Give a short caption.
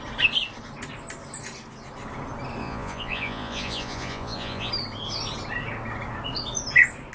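European bee-eaters calling.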